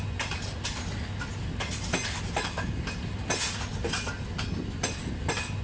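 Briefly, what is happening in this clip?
Karakoram Express passenger coaches rolling past on the tracks, their wheels clicking over rail joints in a quick, uneven run of clicks over a steady low rumble.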